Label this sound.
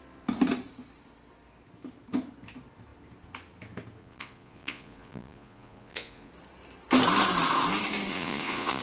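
mixer grinder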